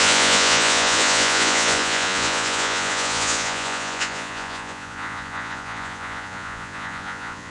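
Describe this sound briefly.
HO-scale Bachmann GS-4 Daylight model locomotive and its train running on the track, wheels and motor making a steady rushing rumble that fades as it slows to a stop.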